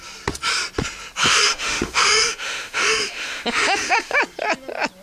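A man panting hard, out of breath from climbing steep stone steps. A couple of footfalls on stone come first, then heavy breaths that turn into quick voiced gasps in the last second and a half.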